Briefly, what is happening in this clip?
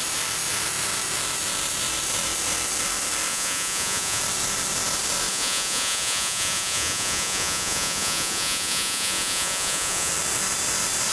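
TIG welding arc on aluminum sheet: a steady, even hiss with a thin high whine running under it.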